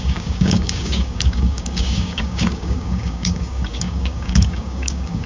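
Letter dials of a combination cable bike lock clicking as they are turned one letter at a time and the lock is tugged apart, in irregular sharp clicks.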